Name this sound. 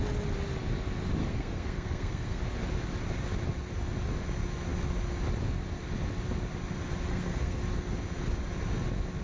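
model aircraft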